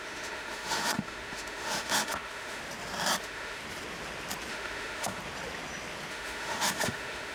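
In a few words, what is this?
knife chopping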